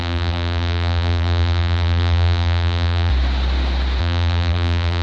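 Waterfall and the rocky stream below it rushing: a steady, even water noise with a strong deep rumble.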